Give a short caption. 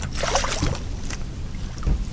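Handling noises on a bass boat's front deck: scattered light knocks and rustles, over a low steady rumble.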